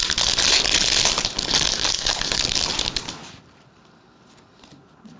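Trading-card pack wrapper being torn open and crumpled: dense crinkling and tearing that stops about three and a half seconds in.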